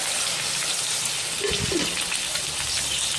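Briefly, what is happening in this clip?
Blended wet spice paste of shallots, garlic, ginger and turmeric sizzling in hot oil in a metal wok: a steady frying hiss with small crackles.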